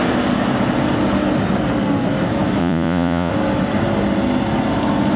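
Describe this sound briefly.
Volvo MCT125C compact track loader's diesel engine running as the machine drives and turns on its rubber tracks, the engine note rising and falling a little as it moves.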